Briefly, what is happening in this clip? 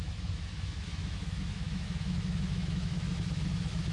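Cammed 5.3-litre V8 of a Chevy Silverado running steadily, a deep, even exhaust rumble.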